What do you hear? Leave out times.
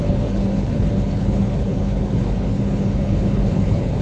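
Steady drone of a truck's engine and tyre noise heard from inside the cab while cruising at an even speed, with a faint steady whine above it.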